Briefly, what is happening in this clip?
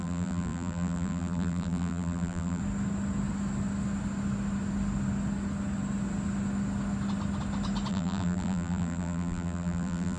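A steady low hum on one unchanging pitch, over a constant wash of outdoor noise.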